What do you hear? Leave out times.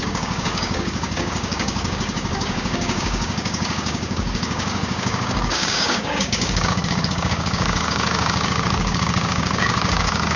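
McCulloch M125-97 ride-on mower's Briggs & Stratton engine running steadily right after catching on its first start after four months of standing.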